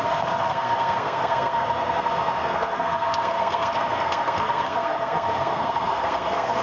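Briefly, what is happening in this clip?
Toy train running on three-rail tinplate track, heard close up from the moving train: a steady rolling rumble and hiss with a steady whine, and scattered light clicks from the rails.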